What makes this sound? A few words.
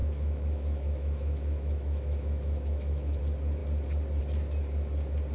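mechanical hum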